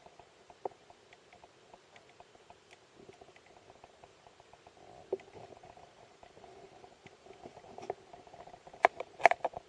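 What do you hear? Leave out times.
Underwater sound of a scuba diver in a narrow cave.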